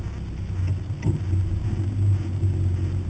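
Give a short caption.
Hummer engine running low and steady as the truck crawls over a rough dirt trail, its pitch swelling slightly now and then.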